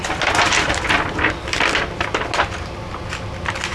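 Clear plastic carrier sheet of a cut iron-on vinyl design crinkling and crackling as it is handled and laid onto a fabric garden flag. It is a quick run of irregular crackles that thins out to a few clicks near the end.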